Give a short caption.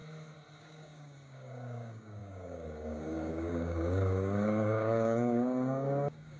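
Rally car engine coming closer: the engine note dips.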